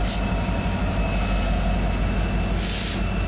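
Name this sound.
diesel locomotive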